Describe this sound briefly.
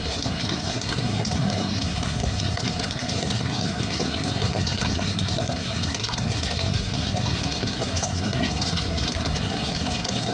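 A small garden-pond waterfall pouring steadily into the pond: a continuous splashing trickle.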